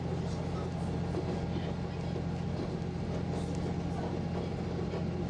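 Inside a moving diesel railcar: the engine hums steadily under the rolling noise of wheels on the track.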